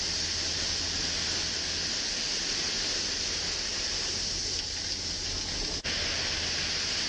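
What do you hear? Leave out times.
Crushed-stone railway ballast pouring off the raised bed of a tipper truck in a steady rush, with the truck's engine running underneath.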